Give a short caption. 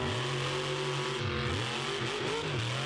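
Mega truck's engine revving hard again and again, its pitch climbing and dropping back repeatedly as the truck spins its tires through loose dirt.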